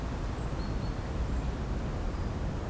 berlin, grunewald: friedhof grunewald-forst - the city, the country & me: grunewald forest cemetery
at the grave of christa päffgen (better known as "nico"), looks like a haunted place
stormy afternoon, trees swaying in the wind
the city, the country & me: august 25, 2013
Berlin, Germany